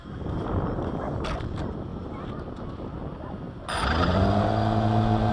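Wind rumbling on the microphone. About three and a half seconds in, a steady motor hum with a clear pitch starts suddenly, holds for about two seconds, then sinks in pitch as it fades.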